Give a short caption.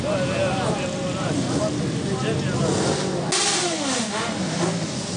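Motorcycle engines running among crowd voices.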